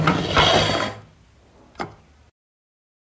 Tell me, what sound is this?
Platos en la mesa
They were putting the dishes on the table and I thought the sound was particular so I recorded it.